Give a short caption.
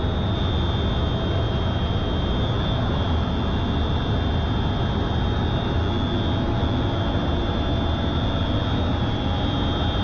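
Loud, steady drone of the CRRC Ziyang SDA1 locomotive's running 20-cylinder MTU 20V4000 diesel prime mover, heard from inside the engine compartment.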